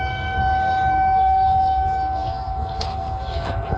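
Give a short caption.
Federal Signal 2001-SRNB rotating electromechanical outdoor warning siren sounding a steady single-tone alert for a severe thunderstorm warning. The loudness swells and fades slowly as the siren turns.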